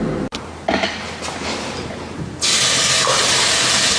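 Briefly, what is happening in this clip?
Single-handle chrome kitchen faucet running into the sink.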